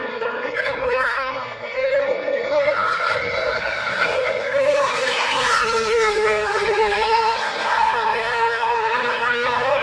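Formula 1 car's 2.4-litre V8 engine running at very high revs. The high-pitched note climbs over the first few seconds, drops about five seconds in as the car passes at its loudest, then climbs slowly again with a quick jump in pitch near the end.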